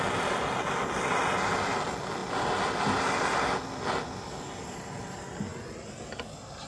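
Hand-held gas torch on a hose, hissing steadily as its flame melts a stick of sealing wax. The hiss drops away about three and a half seconds in.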